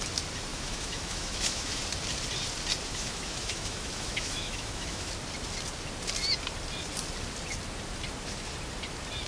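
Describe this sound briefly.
Little bittern chicks begging at the nest as an adult feeds them: scattered short, high ticks and chirps over a steady hiss.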